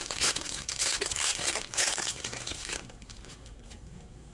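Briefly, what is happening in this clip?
Trading-card box and foil pack wrappers being torn open and crinkled: 2017-18 Panini Court Kings basketball packs.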